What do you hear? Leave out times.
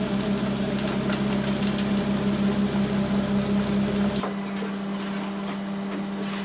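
A volumetric concrete mixer truck running while it discharges concrete down its chute, a loud, steady, pulsing mechanical hum.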